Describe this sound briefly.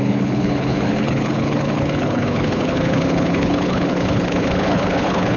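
Drag-racing car engines at high revs.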